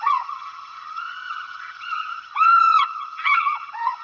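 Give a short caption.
Geese honking.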